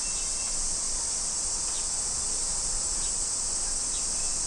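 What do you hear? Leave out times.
Cicadas buzzing in a steady, high-pitched chorus that does not let up.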